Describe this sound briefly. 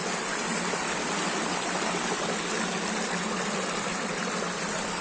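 Rain-fed runoff stream rushing over rocks and spilling down a low concrete ledge in small cascades.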